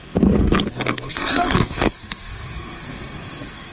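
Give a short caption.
A man laughs, the camera is handled with knocks and rustling.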